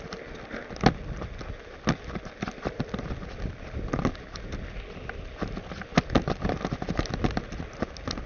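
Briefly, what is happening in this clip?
A mountain bike rolling over a rough gravel dirt track: irregular sharp knocks and rattles as it jolts over bumps, over the crunch of tyres on gravel.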